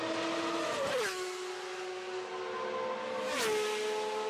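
Ferrari 333 SP race cars' 4.0-litre V12 engines at full throttle, passing close by at speed twice, about a second in and again about three and a half seconds in. Each time the high engine note drops sharply in pitch as the car goes past.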